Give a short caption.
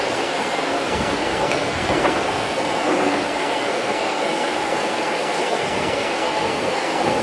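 Steady mechanical hum throughout.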